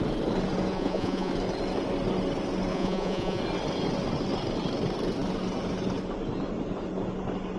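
Diesel locomotive engine running steadily, a continuous drone with a low hum.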